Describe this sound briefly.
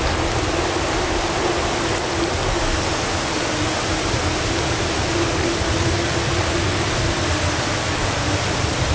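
Heavy rain pouring down in a strong windstorm, a steady loud rush with a low rumble of wind underneath.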